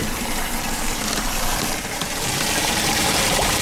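Steady hiss of water spraying and running into a bass boat's live well, with a few small clicks and splashes.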